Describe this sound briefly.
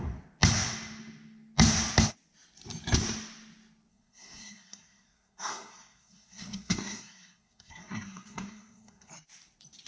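Metal engine parts, a snowmobile two-stroke's crankshaft and crankcase pieces, clanking and knocking against each other and a steel tray as they are handled. The knocks are irregular.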